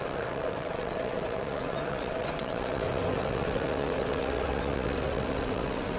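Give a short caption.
Steady background rumble of vehicle traffic.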